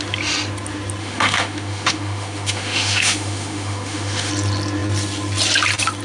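Wet hands pressing and smoothing clay on a spinning potter's wheel: faint wet squelches and drips over a steady low hum, with a sharp click about a second in.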